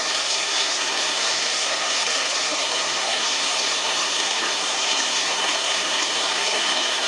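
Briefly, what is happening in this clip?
Metal lathe running with the screwcutting feed engaged, the threading tool in the bore, making a loud, steady machine noise full of hiss that starts and stops abruptly.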